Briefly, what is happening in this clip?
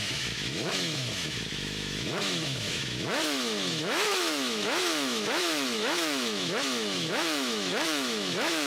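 2023 BMW S1000RR's inline-four engine, with an Akrapovic full exhaust, idling and being blipped on the throttle.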